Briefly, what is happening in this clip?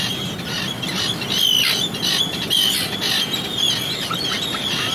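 Seabird breeding colony: a dense stream of short, high calls, some rising or falling in pitch, mixed with the wingbeats of birds flying over.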